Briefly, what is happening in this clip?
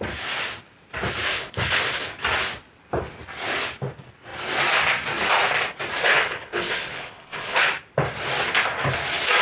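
Broom sweeping a plywood floor.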